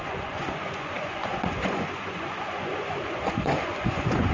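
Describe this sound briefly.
Small knife cutting and scraping the packing tape on a cardboard shipping box, with a few sharp clicks and taps.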